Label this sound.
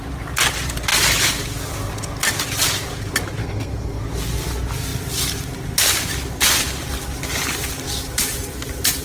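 breaking branches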